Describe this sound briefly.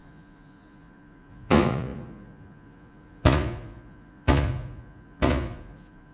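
Bangs on a steel cell door's hatch.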